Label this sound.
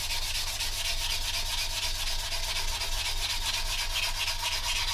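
sanding sponge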